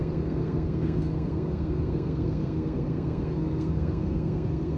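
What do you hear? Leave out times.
Airbus A321 taxiing at idle thrust, heard inside the cabin: a steady low drone with a constant hum that holds one pitch throughout.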